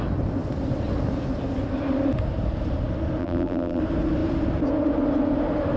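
A motor vehicle running: a steady low rumble with a motor whine that rises slightly in pitch about three seconds in.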